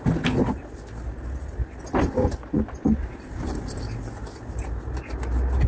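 Leather pony driving harness being handled and settled onto the pony's back, its buckles and metal fittings clinking and jingling in a few short bursts, the loudest about one and a half seconds in.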